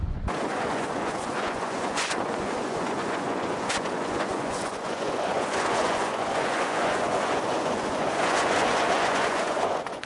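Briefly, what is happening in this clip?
Alpine skis running over packed snow: a steady scraping hiss with a few sharp clicks.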